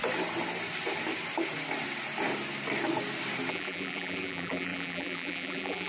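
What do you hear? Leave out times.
A wooden spatula stirs a thick fish masala in a metal kadai while the sauce fries with a steady sizzle.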